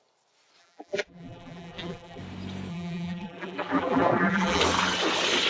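Subaru XV Crosstrek's flat-four engine running: a couple of clicks about half a second in, then a steady low hum, giving way about halfway through to a louder rushing noise.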